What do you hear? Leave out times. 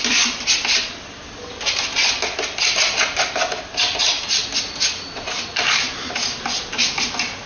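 A flat spreader scraping Fevicol wood glue across a plywood shelf: faint, quick scraping strokes in three spells.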